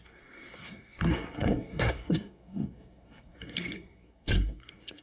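Razor blade clicking and scraping on the metal contact springs inside a USB port in a wall outlet as they are pried up to make the loose port grip tighter. The sharp clicks are irregular, with two louder knocks, one about a second in and one near the end.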